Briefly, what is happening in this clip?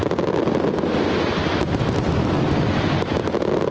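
Fireworks display in full barrage.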